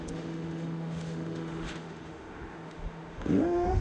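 A man's wordless vocal sounds: a faint steady hum for the first two seconds, then a louder hum that rises in pitch near the end.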